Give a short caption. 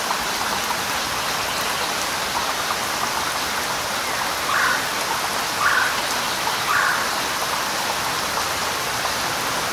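Steady rain falling, an even hiss of many drops. A few short, sharp sounds stand out over it.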